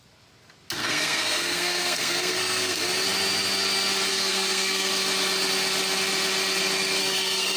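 Mixer grinder switched on about half a second in, its motor and steel jar coming up to speed and then running steadily at high speed. It is a sign that the grinder works again after its reset fault was repaired.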